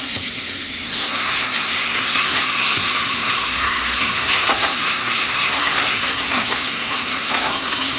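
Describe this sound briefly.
Motor of a battery-powered Thomas & Friends TrackMaster Skarloey toy engine, whirring steadily as it runs along plastic track pulling its trucks.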